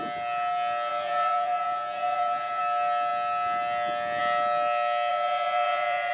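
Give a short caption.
Federal Signal Thunderbolt 1000T rotating siren sounding the Full Alert signal: one steady, unwavering tone that swells and fades as the horn turns toward and away from the listener. Gusts of wind rumble on the microphone in between.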